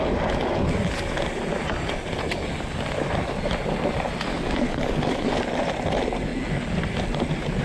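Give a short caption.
Mountain bike clattering and rattling over a rocky off-road trail, tyres crunching on stones, with a few sharp knocks as it hits rocks.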